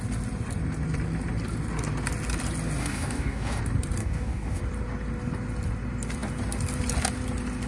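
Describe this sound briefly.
Compact excavator's diesel engine running steadily, its pitch shifting up and down as it carries a fallen tree in its bucket and thumb.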